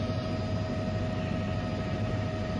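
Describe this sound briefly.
Helicopter cabin noise in steady forward flight: a loud, constant drone of engine and rotors with a steady whine over it.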